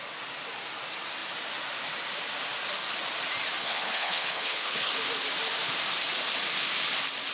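Interactive fountain's ground-level water jets splashing down onto wet paving: a steady rushing hiss that grows gradually louder, dipping slightly near the end.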